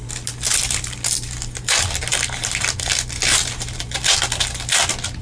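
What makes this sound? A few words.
pack wrapper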